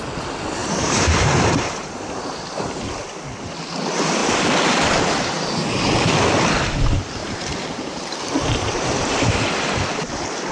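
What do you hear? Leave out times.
Small sea waves washing onto the shore.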